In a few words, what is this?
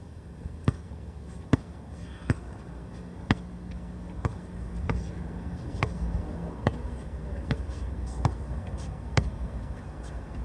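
basketball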